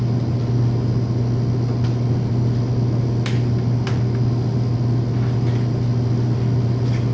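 Steady low hum of room tone, with two faint clicks a little after the middle.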